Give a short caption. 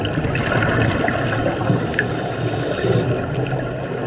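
Scuba breathing heard underwater: the regulator hisses on each inhale and a low bubbling rumble follows on each exhale.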